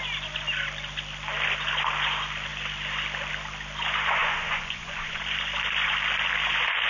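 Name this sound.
water splashing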